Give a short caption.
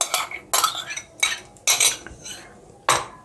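Steel spoon scraping and tapping against a bowl as cooked mushrooms are scooped into a plastic blender jar: a string of short, sharp clinks and scrapes.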